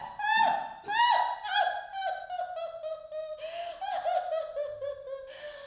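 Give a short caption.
A woman's high-pitched wordless vocal cries.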